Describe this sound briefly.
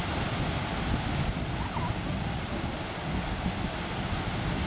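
Steady rush of water spilling over a low weir.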